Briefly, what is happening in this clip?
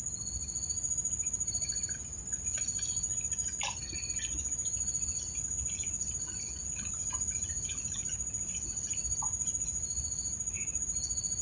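Steady, high-pitched drone of insects such as crickets.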